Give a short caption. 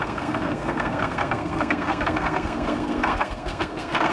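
1906 Frick steam tractor running as it drives along, its gearing and running gear clattering and rattling steadily.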